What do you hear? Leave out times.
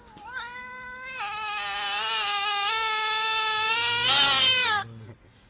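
Black-and-white domestic cat meowing.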